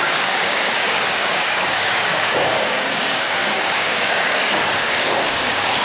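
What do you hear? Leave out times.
Several 1/8-scale nitro RC buggies racing at once, their small glow engines blending into a loud, steady, high buzz with no break.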